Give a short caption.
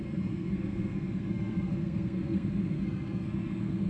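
Steady low droning rumble of a vehicle in motion, heard from inside it, even and unbroken throughout, with two strong steady hum tones in the low range.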